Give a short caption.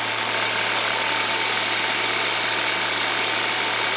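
Home-movie film projector running.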